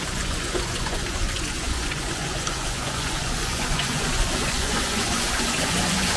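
Steady rush of water from a cave stream and waterfall, falling and running over rock.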